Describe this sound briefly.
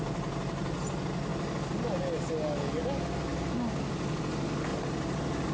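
BSA Gold Star 650's single-cylinder engine pulling through a bend, its pitch rising and falling with the throttle.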